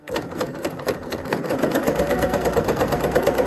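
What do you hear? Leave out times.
Computerized serger (overlocker) stitching a seam through two layers of fabric, with a fast, even needle rhythm.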